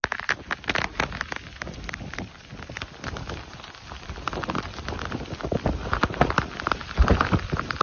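Heavy storm rain pelting down, a dense patter of drops striking close to the microphone, growing louder in the second half after a brief silent break at the start.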